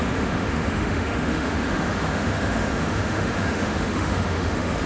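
A concrete mixer truck's diesel engine running steadily, a constant low rumble.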